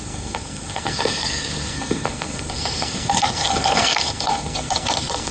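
A metal spoon clicking and scraping against a tin can while scooping beans in tomato sauce out onto a metal plate. The light clicks are sparse at first, come thicker from about halfway, and turn into ringing metal clinks near the end.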